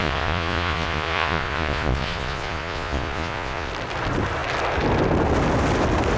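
Jet engine noise from a landing KLM Boeing 787-9 with GEnx-1B engines, under heavy storm wind buffeting the microphone. The noise swells about four and a half seconds in, around touchdown.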